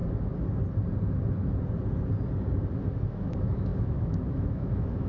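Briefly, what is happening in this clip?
Steady low rumble of a car in motion: road and engine noise heard from inside the car.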